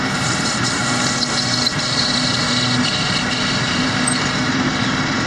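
Small bench metal lathe running with its chuck spinning, a turning tool cutting a brass rod.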